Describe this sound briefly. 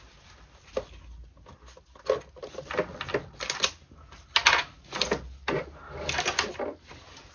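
Apple juice poured slowly from a juice box over ice cubes in a glass, with many small crackles and clicks from the ice.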